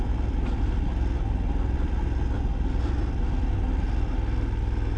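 BMW F 750 GS's 853 cc parallel-twin engine running as the bike is ridden, a steady low rumble that cuts in abruptly at the start.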